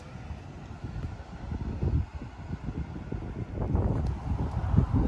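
Wind buffeting the microphone in uneven gusts, growing stronger from about a third of the way in.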